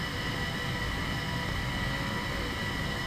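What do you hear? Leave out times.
A steady, unchanging drone: a low rumble with a constant high hum over it that never shifts in pitch.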